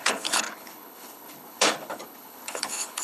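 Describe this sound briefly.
Batteries being changed in a gas stove's ignition battery tray.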